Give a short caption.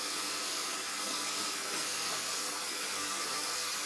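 High-speed rotary carving handpieces grinding nephrite jade with small burrs: a steady motor whine with a grinding hiss.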